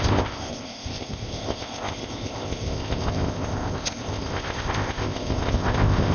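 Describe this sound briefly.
Wind buffeting the microphone of a bicycle-mounted camera while riding, over a steady rumble of tyres on tarmac, with scattered sharp clicks and rattles from the bike.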